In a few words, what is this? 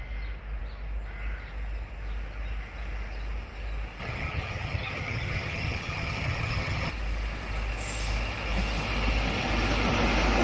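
train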